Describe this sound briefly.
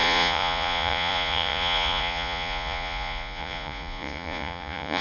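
Dirt bike engine on the move, its pitch climbing and dropping again and again as the throttle is opened and closed through the gears, over steady rumbling wind and ride noise.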